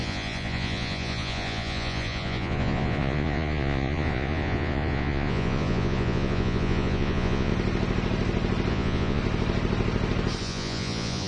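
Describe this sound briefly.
Homemade engine-driven circular saw running steadily while its blade rips through wooden logs and planks: a constant engine hum under the hiss of the cut. Both the hum and the hiss change abruptly several times as the cut goes on.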